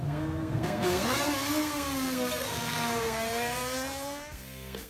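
A sprint motorcycle held at revs on the start line, then launching and accelerating away, its engine pitch rising and falling through the run before it fades near the end.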